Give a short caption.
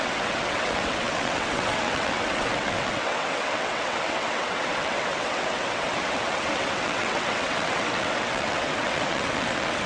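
Marmore Falls, a tall man-made multi-tier waterfall, in full flow during its scheduled water release: a steady, even rush of falling water.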